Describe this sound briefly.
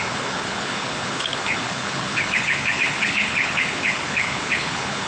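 Small bird chirping over a steady outdoor hiss: scattered short chirps.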